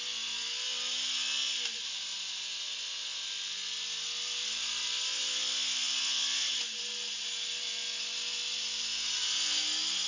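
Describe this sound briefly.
Kawasaki Z650's 649 cc parallel-twin engine revving up through the gears, the revs climbing and dropping back at each upshift, first through the stock exhaust.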